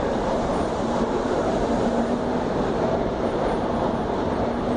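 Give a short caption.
Shinkansen bullet train pulling slowly into a station platform: a steady, even running noise with faint humming tones.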